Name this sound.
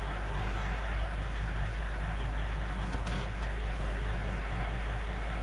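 engine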